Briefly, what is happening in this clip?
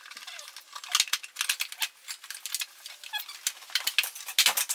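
Metal tools and engine parts clinking, tapping and knocking during hand work on an engine.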